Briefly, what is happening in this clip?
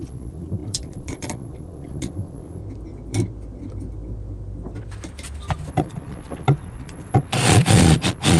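Paint being sprayed in bursts.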